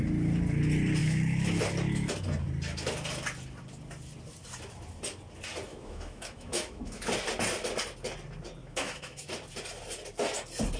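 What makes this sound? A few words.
knocking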